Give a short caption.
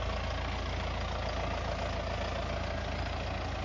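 John Deere 5100R tractor's four-cylinder diesel engine idling steadily.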